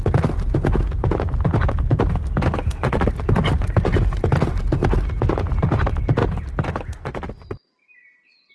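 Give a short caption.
Horse hooves clip-clopping at a quick run.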